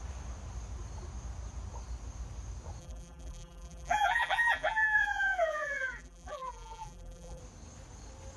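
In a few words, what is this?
rooster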